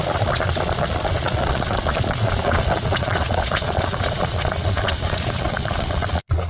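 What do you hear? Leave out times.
Chicken soup boiling in a pot over a wood fire, a dense irregular bubbling and crackling.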